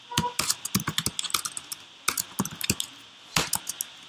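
Typing on a computer keyboard: two quick runs of keystrokes separated by a short pause, then a single sharper click near the end.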